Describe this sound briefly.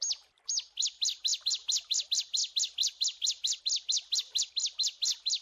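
Bar-winged prinia (ciblek) calling, in a recording presented as a female calling to males.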